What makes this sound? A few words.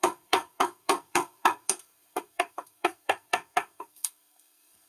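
hammer and chisel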